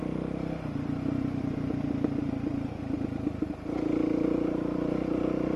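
Dual-sport motorcycle engine running as the bike rides along a gravel road. The engine note dips briefly about two-thirds of the way through, then comes back louder and steadier as the throttle opens.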